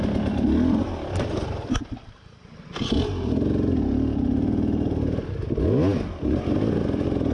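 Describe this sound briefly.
Husqvarna enduro dirt bike engine revving up and down as it is ridden over a trail, pitch rising and falling with the throttle.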